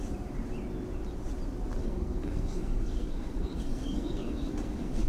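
Small birds calling in short, high chirps in woodland, over the footsteps of someone walking a forest path and a low rumble that swells near the end.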